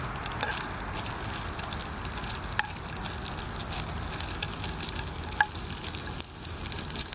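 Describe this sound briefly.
Smoked bacon sizzling in a frying pan on a camping gas stove, a steady fry peppered with crackling pops.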